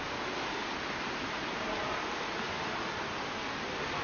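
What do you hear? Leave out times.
Steady, even wash of splashing from many swimmers doing front crawl in an echoing indoor pool hall, with faint voices in the background.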